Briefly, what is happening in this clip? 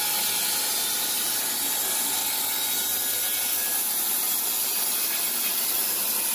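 Wood-Mizer LT15 portable band sawmill with its band blade cutting lengthwise through a log: a steady sawing hiss.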